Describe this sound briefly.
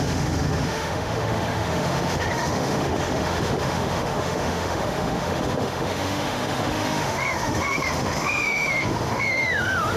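ATV (four-wheeler) engine running under way on a leaf-covered dirt trail, with the rough, rattling noise of the ride over uneven ground.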